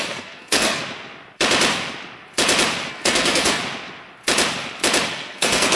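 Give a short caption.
Gunfire.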